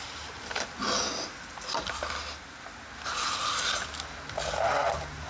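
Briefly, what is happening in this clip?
Plastic toy dump truck handled by hand: sharp plastic clicks and knocks as its dump bed is tipped and set down, and scraping runs as its plastic wheels roll over a wooden tabletop.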